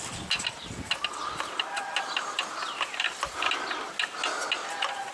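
Socket ratchet clicking as the coil pack's 13 mm bolts are worked loose: a string of sharp, irregular clicks, a few a second.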